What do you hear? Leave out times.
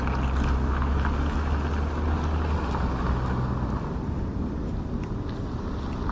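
A car driving past.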